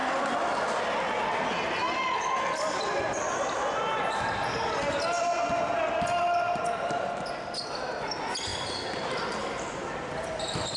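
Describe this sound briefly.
Basketball game in a gym: the ball bouncing on the hardwood court amid shouting and chatter from players and spectators, echoing in the hall.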